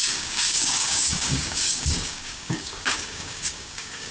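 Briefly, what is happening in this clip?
Handling and rustling noises.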